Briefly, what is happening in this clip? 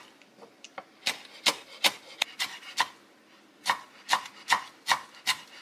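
Chef's knife chopping and mincing fresh green chili peppers on a wooden cutting board.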